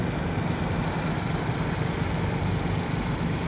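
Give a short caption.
Motor scooter engine idling steadily while stopped.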